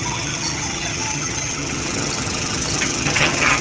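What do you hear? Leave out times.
John Deere combine harvester's diesel engine running steadily.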